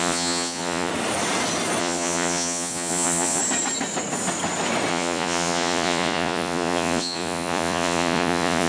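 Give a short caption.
Double-stack intermodal freight train passing close by: steel wheels rolling and clanking over the rails under the loaded well cars, with short high wheel squeals now and then.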